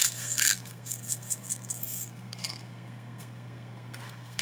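Pepper mill grinding peppercorns: a quick run of sharp grinding clicks for about the first two seconds, then a few scattered clicks.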